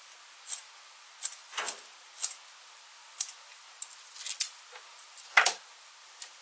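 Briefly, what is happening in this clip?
Small spring scissors of a Swiss army knife snipping and clicking through cotton gauze bandage, a string of short sharp clicks.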